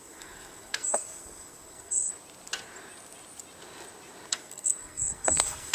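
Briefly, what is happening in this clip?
Bicycle ride filmed with the camera held or mounted on the bike: scattered clicks and knocks as the bike and camera jolt over the path.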